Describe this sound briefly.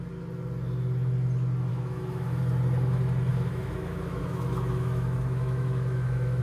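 Lawn mower engine running steadily outside, cutting in a moment in and swelling and fading in loudness several times as the mower moves back and forth across the lawn.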